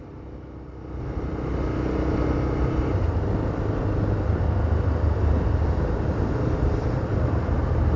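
Road and wind noise from a vehicle driving along city streets: a steady low rumble with a hiss over it, growing louder about a second in and then holding steady.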